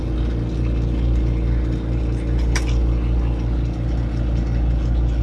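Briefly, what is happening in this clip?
Glassworking bench torch burning steadily: an even rush of gas flame over a low, steady hum.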